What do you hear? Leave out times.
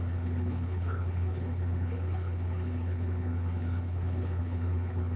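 A steady, loud low hum, with faint voices talking in the background.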